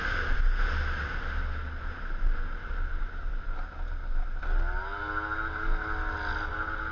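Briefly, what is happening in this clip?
Peugeot Speedfight 2 scooter's engine running under way.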